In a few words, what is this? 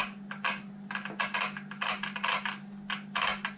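plastic parts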